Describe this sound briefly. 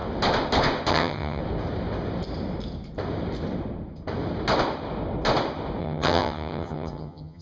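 Rapid handgun fire from an IDPA course of fire.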